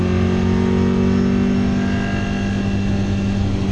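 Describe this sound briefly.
Race-prepared Lotus Twin Cam four-cylinder engine in a Tornado Fiat 600 at full throttle on a race track.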